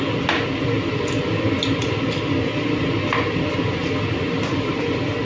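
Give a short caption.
A knife working through a large raw fish on a plastic cutting board.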